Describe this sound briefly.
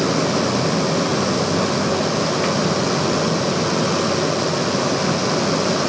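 Cessna 208B Grand Caravan's single PT6A turboprop engine and propeller droning steadily, heard inside the cockpit during the landing approach.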